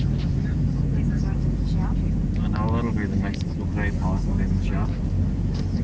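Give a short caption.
Steady low rumble of engine and tyre noise inside a moving car's cabin, with voices talking faintly in the background.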